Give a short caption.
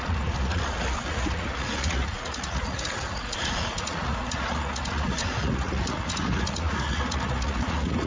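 Mountain bike being ridden, heard from a handlebar-mounted phone: steady wind rumble on the microphone and tyre noise on tarmac, with frequent small clicks and rattles.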